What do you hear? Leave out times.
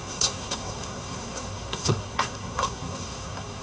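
Cats' paws and claws scrabbling on a woven wicker box lid, making scattered irregular clicks and scratches.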